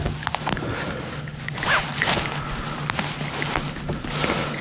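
Rustling and a few sharp clicks as a crappie is reeled in and handled, over a faint steady low hum.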